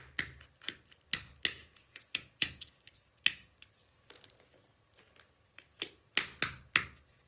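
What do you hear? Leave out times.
Walnuts being cracked by striking them with a hand-held stone on a metal cylinder: sharp knocks and cracking shells in about six bursts of several quick blows each, with short pauses between.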